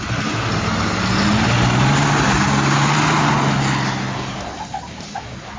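Dodge Ram pickup's engine revving hard and held high while the truck spins a donut on a dirt road, its tyres spraying dirt. It swells over the first two seconds, stays loudest through the middle, then fades over the last second or so as the truck pulls away.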